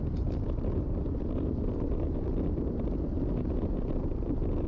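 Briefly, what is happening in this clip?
Wind buffeting a GoPro's microphone while riding a bike: a steady low rush, with a few faint ticks.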